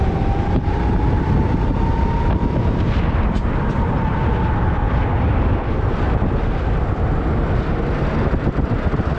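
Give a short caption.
Sodi rental go-kart engine running at racing speed, heard onboard under heavy wind and track noise.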